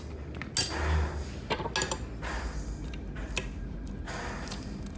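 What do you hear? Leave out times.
A metal fork scraping and clinking on a ceramic plate while mashing a ripe avocado half.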